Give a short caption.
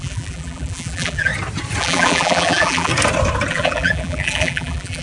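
Rustling and scrabbling of a wet cast net being handled on muddy ground.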